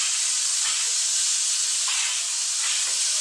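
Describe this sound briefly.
Steady loud hiss of steam escaping from a standing Tkt48 steam tank locomotive, with faint repeated knocks under it.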